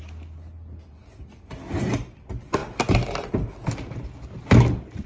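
Cardboard box being opened and rummaged through: a run of rustles, scrapes and knocks, the loudest knock a little before the end.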